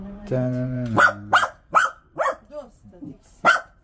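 A dog barking, about five short sharp barks spread over a few seconds, the first coming just after a held steady tone.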